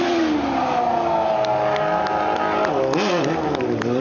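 Stunt motorcycle engine revving hard: the pitch eases down, holds, wavers quickly about three seconds in, dips, then climbs again near the end, with a few sharp clicks over it.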